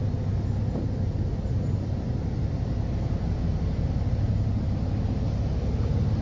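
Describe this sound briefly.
Clayton Class 17 diesel locomotive heading a heritage passenger train beneath the bridge, its engine running with a steady low rumble. The coaches follow, rolling past on the track.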